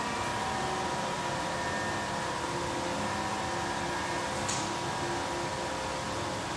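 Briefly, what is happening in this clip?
Steady rushing background noise with a faint steady hum, and two faint ticks.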